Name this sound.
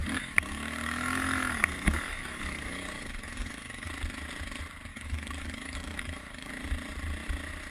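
dirt bike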